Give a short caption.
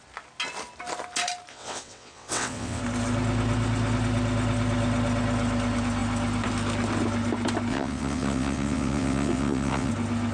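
A few sharp clicks and two short beeps.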